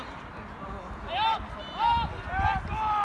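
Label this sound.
shouting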